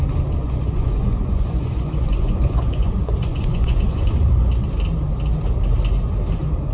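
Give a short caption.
Cabin noise aboard a double-decker bus under way: a low engine rumble with a steady hum that shifts in pitch now and then, and light creaks and rattles from the body.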